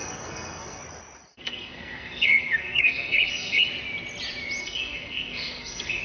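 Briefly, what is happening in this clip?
Night ambience of insects trilling steadily in high, pulsing tones over a soft hiss.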